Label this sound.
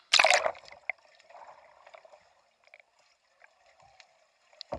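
kayak roll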